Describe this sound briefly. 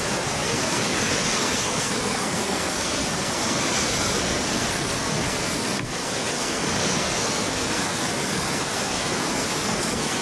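Whitewater rapids rushing loudly and steadily around a kayak, heard right at the water's surface, with foaming water washing over the bow.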